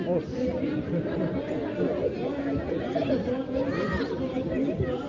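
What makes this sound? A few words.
crowd chatter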